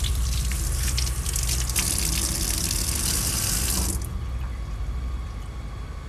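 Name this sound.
water tap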